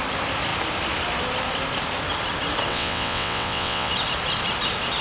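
Steady rushing hiss of water-jet fountains spraying over a lake, with birds calling faintly. A rapid high twittering joins from about two seconds in.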